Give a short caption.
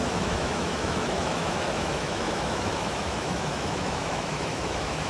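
Steady rush of flowing water, an even wash of noise without breaks.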